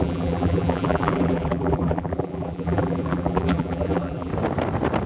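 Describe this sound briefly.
Wind rushing and buffeting the microphone of a moving two-wheeler, over the steady noise of its engine and tyres on the road.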